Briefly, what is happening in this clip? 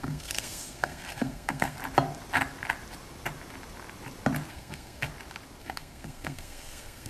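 Close-up food-handling sounds from assembling mini tiramisu.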